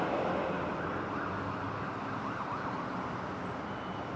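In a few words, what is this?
siren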